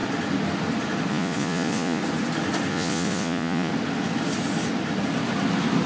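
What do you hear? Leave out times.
Steady hum and rush of air from a biological safety cabinet's blower running.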